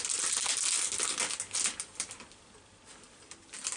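Candy wrapper crinkling and crackling as it is pulled open by hand. The crinkling is busy for about two seconds, goes quiet, then a few more crinkles come near the end.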